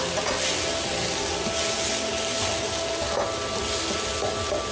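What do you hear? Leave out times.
Vegetables sizzling as they are stir-fried in a wok, turned with silicone-tipped tongs, with the tongs knocking against the pan a few times.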